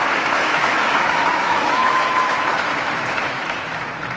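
Audience applauding, slowly dying down toward the end, with a thin steady tone held for about a second partway through.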